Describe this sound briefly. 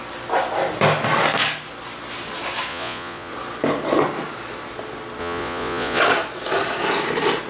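Single-edge razor blade scraping and trimming cured fiberglass cloth and resin from the edges of glassed wooden panels: irregular scratchy strokes, some sharper and louder than others.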